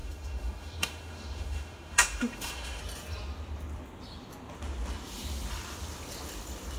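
Metal clinks and knocks from the steel pipe and clamp of a hand-operated well-boring rig being handled, with a sharp clank just after two seconds in, over a steady low rumble.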